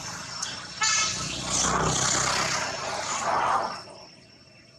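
Road traffic passing, with a short vehicle horn toot about a second in. The traffic noise falls away about three and a half seconds in, leaving a steady high insect buzz.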